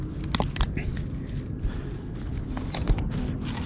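Handling of a paper-and-bamboo kite: a few light clicks and rustles, the clearest about half a second and a second in and another near three seconds, over steady low background noise.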